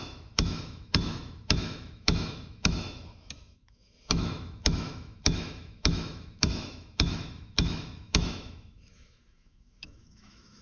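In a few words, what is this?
hammer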